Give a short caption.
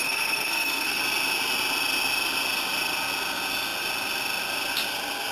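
Brook 2 hp single-phase capacitor-start electric motor running at full speed with no load, a steady whine over its hum.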